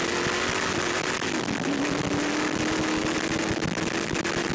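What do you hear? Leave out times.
Sandrail dune buggy engine, heard from inside the open buggy, revving up and down in quick swings as the throttle is worked.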